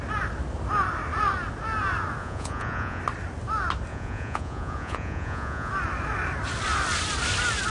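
Crows cawing, many short arched calls overlapping, with a few sharp ticks in the middle and a hiss coming up near the end.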